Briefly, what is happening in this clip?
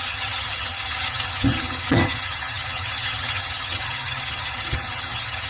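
Tomato, garlic and onion sauce sizzling steadily in a glazed clay tagine pan, with a wooden spatula stirring it and knocking and scraping against the pan now and then.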